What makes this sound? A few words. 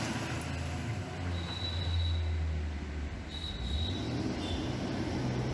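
bus engine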